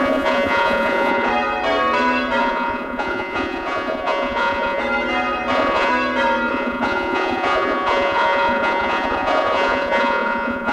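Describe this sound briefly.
A ring of tower bells hung on wheels, rung full-circle in English change ringing: a quick, even succession of strokes, each bell ringing on over the next.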